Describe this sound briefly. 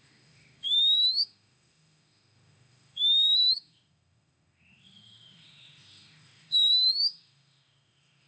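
Female Oriental magpie-robin calling.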